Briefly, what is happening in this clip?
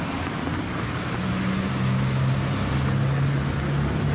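Street traffic on wet asphalt: a steady hiss of car tyres.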